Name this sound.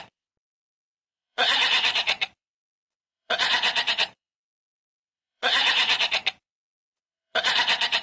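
goat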